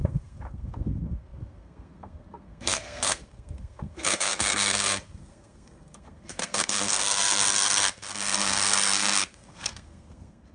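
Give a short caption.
MIG welder stitch-welding a new steel repair panel onto a steel chassis rail.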